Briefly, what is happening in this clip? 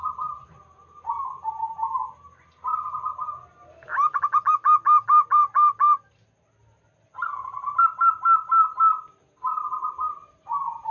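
Zebra dove (perkutut) singing.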